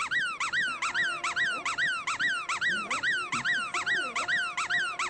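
Bone-shaped squeaky dog toy squeaking over and over as a Pomeranian plays with it, about four to five quick squeaks a second, each rising then falling in pitch.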